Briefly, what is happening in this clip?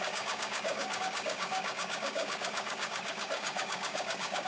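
Happy 15-needle commercial embroidery machine stitching at speed: a fast, steady clatter of needle strokes, unbroken throughout.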